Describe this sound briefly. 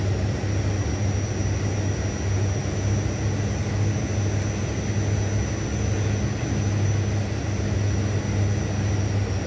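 Cabin noise of a turboprop airliner on its landing approach: the propellers' deep, steady hum under a constant rush of air, with a faint high whine.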